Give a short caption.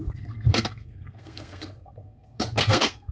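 Kitchen tap running steadily onto lettuce and parsley being rinsed by hand in a stainless steel colander.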